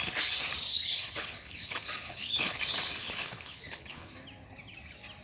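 Irregular rustling and crunching in dry leaf litter as people and a goat shuffle about, dying down near the end, with small birds chirping in the background.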